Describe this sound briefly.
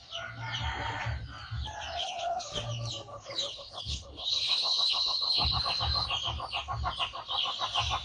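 Chickens in the background: roosters crowing and hens clucking, over a continuous high-pitched chirping.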